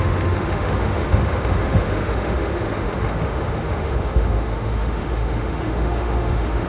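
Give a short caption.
Doors and latches on an Isuzu D-MAX ute being worked.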